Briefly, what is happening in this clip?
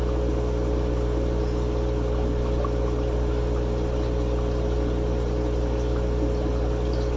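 Aquarium air pumps humming steadily, with a faint trickle of air bubbling through water.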